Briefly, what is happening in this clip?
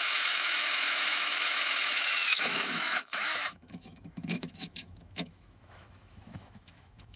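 Milwaukee M12 cordless drill running at speed as it bores holes through the metal parking-brake pedal arm.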